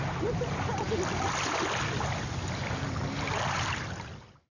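Small waves washing onto a pebble shore, swelling twice, then fading out to silence about four and a half seconds in.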